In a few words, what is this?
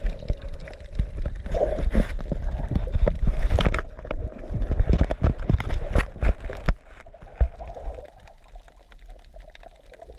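water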